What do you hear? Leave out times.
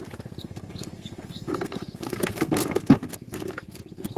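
Small boat motor running steadily with a rapid low pulse.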